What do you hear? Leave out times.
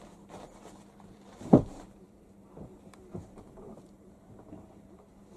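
Light scratching and pattering of small animals moving on the wooden boards and cardboard of a dove's nest box.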